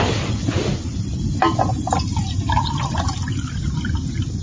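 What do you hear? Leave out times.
Water poured from an insulated bottle into a stainless steel mug, with two sharp metal clinks of cup and bottle knocking together, over a low steady rumble.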